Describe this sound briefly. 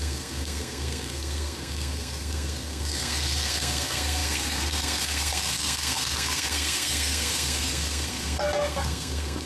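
Ground coconut-and-spice masala paste sizzling in oil in a steel kadai as it is stirred with a wooden spoon, with a few sharp knocks of the spoon against the pan.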